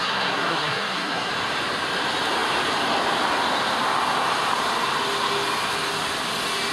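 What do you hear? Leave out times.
Small steam tank locomotive and its coaches moving slowly: a steady hiss and rumble with no distinct exhaust beats.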